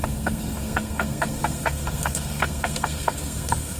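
Kofta frying in a large pot of hot oil: irregular crackling pops, a few a second, over a low steady hum.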